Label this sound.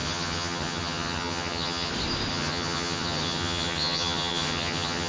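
birds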